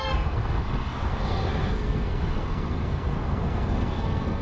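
Steady road and engine rumble inside a moving Tata Safari's cabin, with a short pitched tone right at the start.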